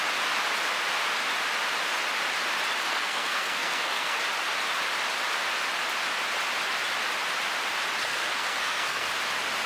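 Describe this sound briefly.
Steady, heavy rainfall hissing evenly.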